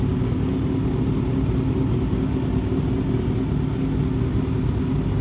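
2016 Kawasaki Z1000's inline-four engine running loud and steady through an aftermarket SC-Project race exhaust.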